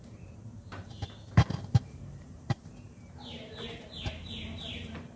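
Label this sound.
screwdriver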